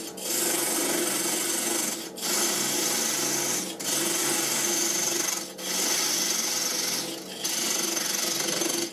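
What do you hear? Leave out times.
A narrow turning tool cutting into a spinning mulberry (тутовник) blank on a wood lathe: a dry scraping hiss in repeated strokes.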